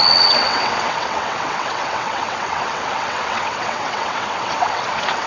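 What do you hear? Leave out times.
River rapids rushing steadily, with a few short high bird chirps over them.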